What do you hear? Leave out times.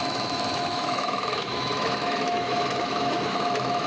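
Electric motor belt-driving an irrigation water pump, running with a steady whine.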